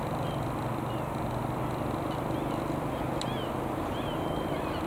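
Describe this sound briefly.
Guimbal Cabri G2 helicopter passing overhead.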